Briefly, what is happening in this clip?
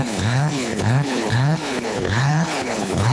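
Two-stroke Husqvarna chainsaw limbing a fallen tree.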